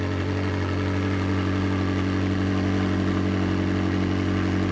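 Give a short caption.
Lamborghini Aventador V12 with a decat Capristo exhaust idling loudly, with several short throttle blips.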